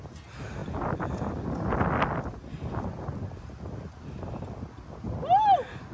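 Wind buffeting the microphone in uneven gusts, loudest in the first half. A short voiced exclamation comes just before the end.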